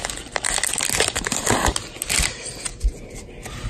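Wrapper of a baseball card pack crinkling in the hands for the first two and a half seconds or so, then a few soft clicks of the cards being handled.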